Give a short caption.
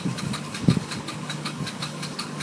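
Steady electric hum and buzz of an aquarium pump running, broken by a few short, soft low thumps.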